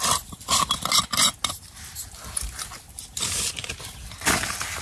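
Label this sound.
handling noise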